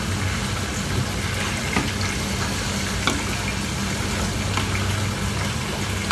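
Steady hiss of food cooking in a pot on the stove over a low hum, with a few light clinks of a ceramic bowl being handled.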